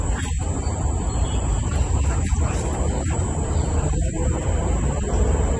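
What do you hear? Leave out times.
Insects, such as crickets, trilling in one steady high-pitched tone, over a low background rumble.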